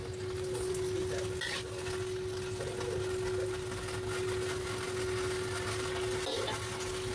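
Stir-fry being scraped out of a wok onto a plate: light scraping and stirring noise with two sharp clinks, one near one and a half seconds in and one near the end, over a steady hum.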